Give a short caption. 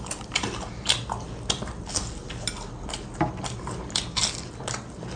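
Two people eating fried chicken chops by hand: biting and chewing, with many scattered sharp clicks of fingers and food against plates, over a low steady hum.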